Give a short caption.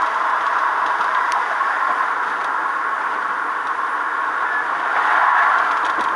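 Steady road and engine noise of a moving car, heard from inside the cabin through a dashcam, swelling briefly a few times.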